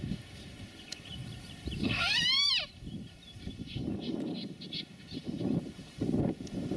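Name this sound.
hare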